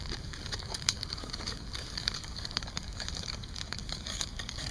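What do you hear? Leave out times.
Wood campfire crackling, with irregular sharp pops over a steady low rumble.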